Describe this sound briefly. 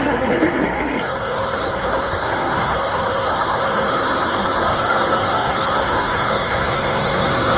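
Truck engine sound from scale RC trucks running steadily.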